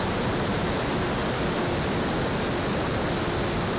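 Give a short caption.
E-Flite Timber RC plane's electric motor and propeller, heard from a camera on the plane.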